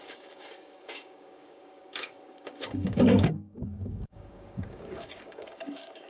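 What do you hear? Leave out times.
Garbage disposal being unhooked from its drain pipe and sink mounting ring and swapped out: scattered clicks and knocks of metal and plastic fittings.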